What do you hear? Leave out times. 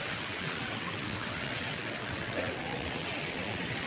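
Steady rush of a waterfall and its river rapids: an even, unbroken noise with no rhythm.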